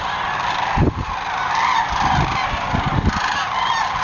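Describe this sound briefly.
A large flock of sandhill cranes calling together in a continuous warbling, bugling chorus. Wind buffets the microphone in irregular low gusts.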